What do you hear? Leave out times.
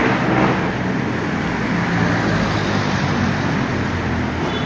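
City street traffic: jeepney, motorcycle and bus engines running and passing, with engine revs rising and falling.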